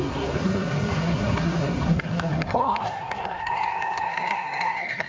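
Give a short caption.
Drift cars' engines revving hard, pitch sweeping up and down over and over, under a rough hiss of spinning tyres during smoky donuts.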